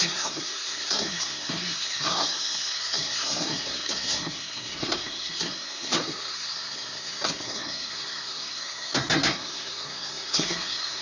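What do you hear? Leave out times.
Potato chunks and onions sizzling in hot oil in a kadai while a spatula stirs them, scraping and knocking against the pan.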